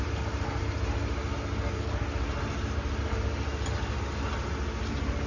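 Same 95-horsepower tractor engine running steadily under load, heard inside the cab, as it pulls a mower-conditioner cutting hay.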